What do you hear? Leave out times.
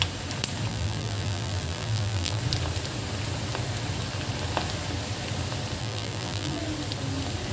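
Batter-coated raw banana and potato slices deep-frying in hot oil in a clay pot: a steady sizzle with scattered sharp pops and crackles.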